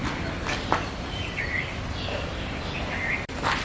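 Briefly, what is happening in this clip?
Outdoor ambience.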